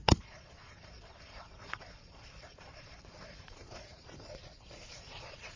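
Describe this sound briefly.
Stone pestle pounding chopped herbs and spices in a granite mortar.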